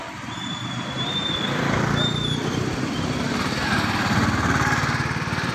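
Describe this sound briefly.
Road traffic passing close by.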